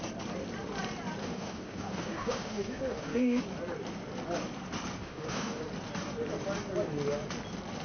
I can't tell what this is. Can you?
Soundscapes > Urban
Carrito percusion Feria de Salto Montevideo
A cart that moves fruits and vegetables at the Feria de Salto local market. A vibrant open-air market where you can find everything from fresh produce to antiques, reflecting the local culture and traditions. Recorded with a Tascam DR 03.
street, uruguay, people, montevideo, percussion, market, urban